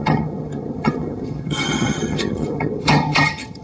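Scattered metal clicks and knocks as the ball stud of a new outer tie rod end is worked into a VW Mk3's steering knuckle arm, with two sharp knocks close together about three seconds in, over a faint steady hum.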